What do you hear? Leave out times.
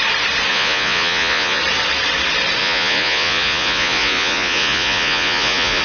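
Homemade band sawmill running, its blade cutting lengthwise through a jackfruit log.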